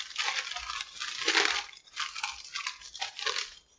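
Paper food wrapper crinkling and rustling as a taco is unwrapped by hand, in uneven rustles that are loudest about one and a half seconds in, with a short break around two seconds.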